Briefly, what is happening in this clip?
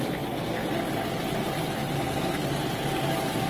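Chicken fry bubbling and sizzling in its gravy in a pan over a gas burner, a steady frying hiss with a few louder pops, over a constant low hum.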